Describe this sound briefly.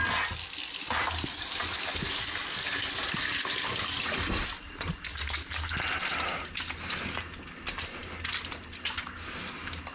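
Kitchen tap running into a stainless steel sink while a whisk and metal bowl are scrubbed with a brush and rinsed.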